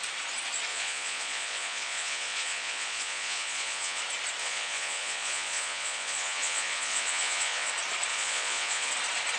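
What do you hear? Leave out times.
HO-scale model trains running on the layout track.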